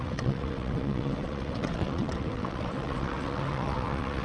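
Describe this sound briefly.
Wind rushing over the microphone of a camera riding on a moving bicycle, mixed with tyre and road rumble and small rattles.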